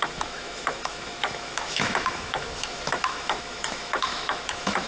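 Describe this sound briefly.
Table tennis rally.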